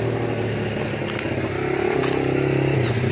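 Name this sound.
engine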